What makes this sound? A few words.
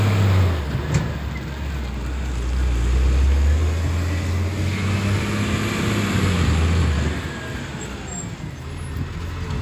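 garbage truck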